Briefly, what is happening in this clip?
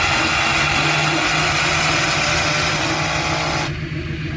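Cordless drill running slowly to drive a 6 mm tap into a 3D printed PLA bracket, cutting threads.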